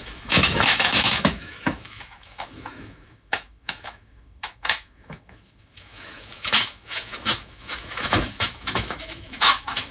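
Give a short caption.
Bolt cutters clicking and clanking against the steel shackle of a U-lock as the jaws are repositioned and squeezed, failing to bite through; the cutter's jaws are worn dead.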